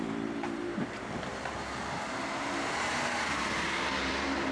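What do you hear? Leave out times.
Railway level-crossing alarm ringing on and on, its strokes coming at an uneven rhythm.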